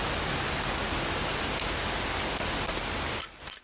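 Light, sharp clicks of metal tweezers and a small plastic gear against a clear plastic timer gearbox, about half a dozen spread over the second half, over a steady low hiss. The sound drops out briefly twice near the end.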